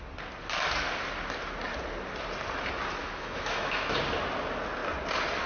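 Ice hockey play on the rink: skates scraping the ice, with scattered sharp taps and thuds from sticks, puck and boards. It starts suddenly about half a second in after a quieter start.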